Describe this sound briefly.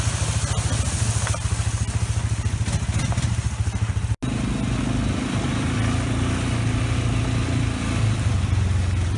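ATV engine running steadily as the quad rides along a rough dirt trail.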